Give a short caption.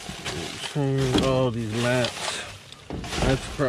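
Plastic trash bags rustling and crinkling as gloved hands dig through dumpster garbage, with a person's voice at intervals.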